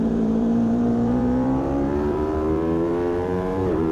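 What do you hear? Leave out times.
Aprilia Tuono V4 1100 Factory's V4 engine heard from a fairing-mounted mic, slightly distorted. The engine note falls slowly as the bike slows.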